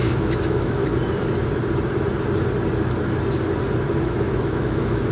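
Steady low outdoor background rumble with a few faint, brief high chirps, one about three and a half seconds in.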